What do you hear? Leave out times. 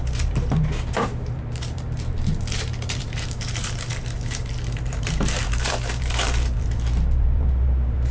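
Plastic wrapper being torn open and crinkled off a stack of trading cards, in irregular rustling bursts with a few sharp clicks.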